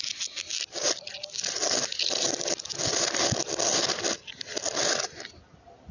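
Thin plastic carrier bag crinkling and rustling in a series of short surges as a hand rummages inside it. It stops about a second and a half before the end, leaving only a few faint ticks.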